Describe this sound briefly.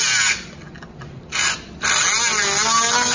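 Die grinder with a cutoff wheel grinding rust and debris out of the snap ring groove of a steel wheel hub. It runs in repeated bursts that stop and start, and its whine rises and falls in pitch as the wheel bites into the metal.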